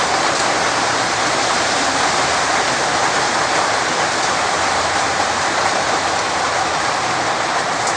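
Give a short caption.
Heavy rain falling steadily.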